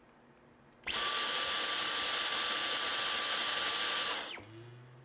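Vacuum cleaner switched on about a second in, running steadily with a constant high motor whine for about three seconds, then switched off and winding down with a falling pitch.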